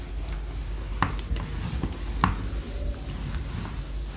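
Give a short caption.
Hand-held duster wiping marker off a whiteboard: a steady rubbing sound, broken by a few sharp taps.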